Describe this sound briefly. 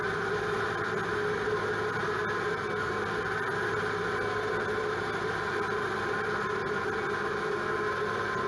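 Cummins 6BTA six-cylinder turbo diesel of a 1988 Franklin 170 cable skidder running at a steady throttle, heard from inside the open, screened cab.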